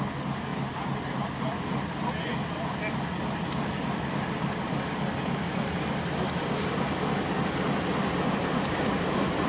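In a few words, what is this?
diesel locomotive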